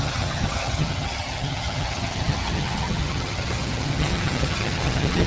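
Fountain water splashing steadily into its stone basin, a continuous hiss, with wind buffeting the microphone as a low, uneven rumble.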